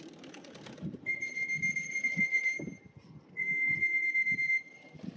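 Two long, steady, high-pitched whistle tones, each lasting about a second and a half, with a short gap between them.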